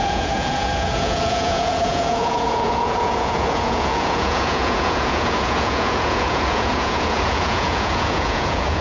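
Hanshin 5500 series commuter electric train accelerating away from the platform. Its VVVF inverter whines in steady tones that step up in pitch about two and a half seconds in, over the steady rumble of wheels on the rails.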